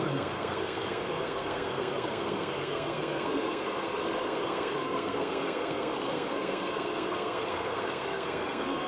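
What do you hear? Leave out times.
Steady, loud rushing noise, even throughout.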